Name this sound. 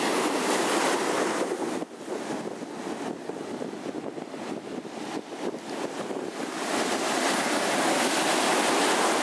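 ocean waves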